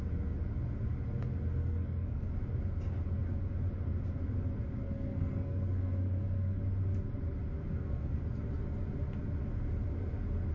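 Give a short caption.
Diesel regional train running steadily at about 100 km/h: a steady low engine drone over the rumble of wheels on the track.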